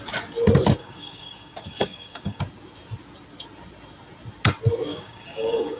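Scattered sharp clicks of a computer mouse and keyboard at irregular intervals, the loudest about two-thirds of the way in.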